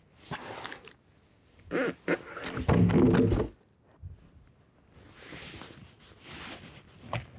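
A heavy thunk about three seconds in, among softer knocks, then scuffing and a sharp click near the end.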